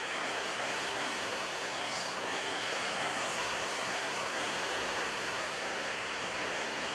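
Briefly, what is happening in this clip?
Ocean waves blended with brown noise.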